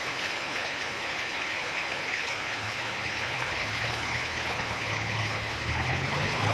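Heavy rain hissing steadily, with the Isuzu Elf dump truck's diesel engine droning underneath from about three seconds in. The engine note steps up about two-thirds of the way through as the hydraulic hoist lifts the loaded tipper bed.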